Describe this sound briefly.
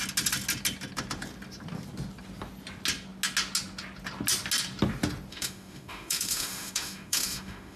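Small metal clicks and clinks as machine screws and nuts are handled and fitted into the sheet-steel corner leg and frame of a mid-century typewriter table. The clicks come irregularly throughout.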